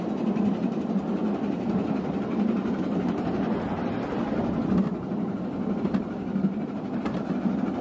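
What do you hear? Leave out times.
Ride-on miniature railway train running along the track: a steady rumble and rattle of the cars' wheels on the rails.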